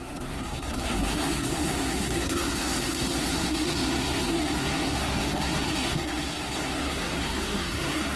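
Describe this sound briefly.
International 446 V8 engine of a grain truck running.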